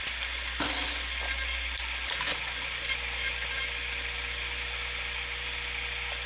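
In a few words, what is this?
refrigerator compressor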